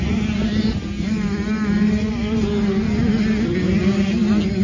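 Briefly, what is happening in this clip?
Several two-stroke motocross bikes racing, their engines revving up and down in pitch as the riders open and close the throttle through the jumps.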